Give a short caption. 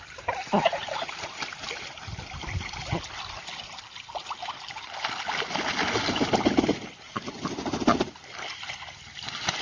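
Pekin ducks and Danish geese bathing in pond water.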